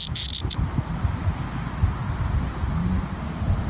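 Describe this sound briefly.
Male Linne's cicada (Neotibicen linnei), held in the fingers, giving high buzzing bursts.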